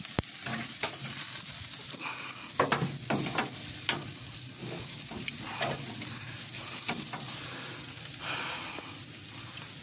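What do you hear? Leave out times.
Steaks, pork ribs and bell peppers sizzling on a barbecue grill grate, a steady hiss with scattered crackles and pops.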